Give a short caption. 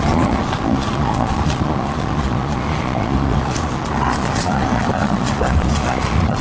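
Two Labrador retrievers, one black and one yellow, wrestling over a rubber ball, with play growls and the scuffle of paws on dry leaves and grass.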